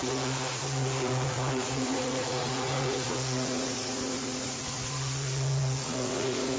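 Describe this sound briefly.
Industrial 250-bar, 7.5 HP high-pressure washer running steadily, its pump and motor droning under the loud hiss of the turbo-nozzle water jet spraying a truck's tyre and underside.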